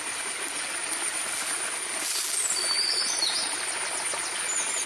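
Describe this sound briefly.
Outdoor ambience of steady running water, with a few short bird chirps and a thin, high steady whine above it.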